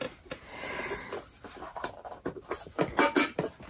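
Handling noises from a small hinged metal tin: light clicks and rustling, then two sharp knocks in quick succession a little after three seconds as it is set down on a wooden table.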